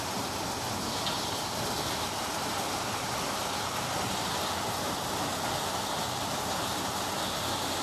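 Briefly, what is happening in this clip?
Tractor-mounted thresher with conveyor running, a loud, steady mechanical noise that does not change or break.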